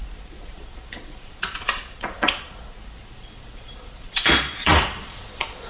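Light clicks and rattles of small plastic parts and wires being handled, then two sharp knocks about half a second apart, the loudest sounds, as the Sena 30K headset unit and its speaker are set down on the countertop.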